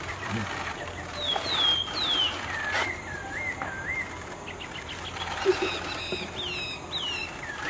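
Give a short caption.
A songbird singing clear whistled phrases with pauses between them: quick falling slurred notes and looping whistles.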